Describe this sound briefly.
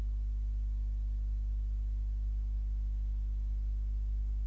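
Steady low hum, one deep tone with fainter overtones above it, unchanging throughout.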